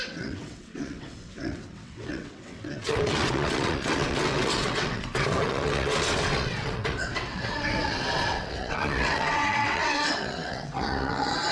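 Young show pigs (gilts) squealing and grunting at feeding time, loudest from about three to six and a half seconds in.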